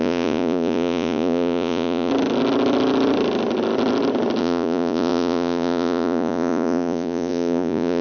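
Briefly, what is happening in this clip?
Racing motorcycle engines running in the paddock.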